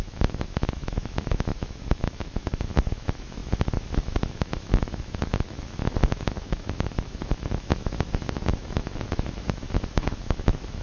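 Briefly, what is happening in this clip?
Heavy rain falling, with a dense, irregular ticking of raindrops striking close to the microphone over a low rumble.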